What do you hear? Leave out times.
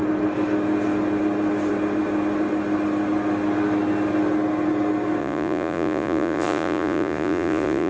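Poreba heavy-duty engine lathe running, with a steady hum from its motor and headstock gearing. A few short clicks sound as the carriage apron levers are worked.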